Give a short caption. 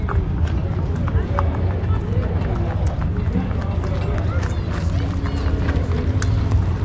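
Outdoor pony-ride ambience: indistinct people's voices over a steady low rumble, with scattered footsteps and soft hoof-falls as ponies walk the ring on dirt.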